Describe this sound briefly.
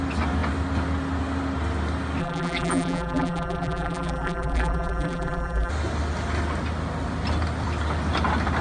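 JCB JS130 hydraulic excavator's diesel engine running steadily as the machine slews and swings its boom and bucket.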